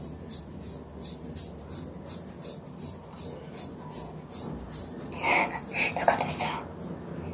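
Scissors snipping through a thick ponytail in quick repeated cuts, about three a second, faint, with a louder crunching cluster about five and a half seconds in.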